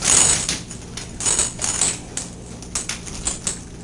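Two greyhounds moving about on a hard floor: scattered light clicks and jingles of nails and collar tags, with a louder rustling burst just after the start.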